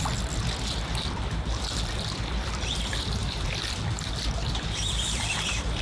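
Wind buffeting the microphone as a steady, fluttering low rumble, with shallow water lapping around a wading angler.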